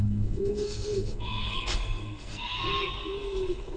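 A bird hooting low, several short arched calls in a row, over a steady low hum that fades out after about three seconds. Two brief higher whistling tones come in around the middle.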